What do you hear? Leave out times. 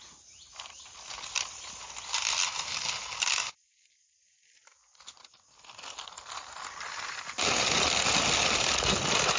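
Plastic wheels of a toy auto rickshaw rolling and scraping on a rough concrete ledge, a gritty noise that comes in several stretches broken by sudden cuts.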